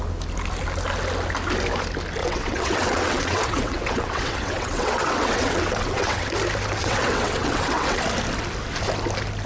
岐頭村, Baisha Township - Waves and tides
Sound of the waves, Small beach, Tide
Zoom H6 +Rode NT4